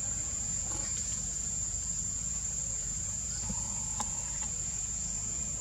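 Insects in the forest droning steadily with one unbroken high-pitched tone, over a faint low rumble.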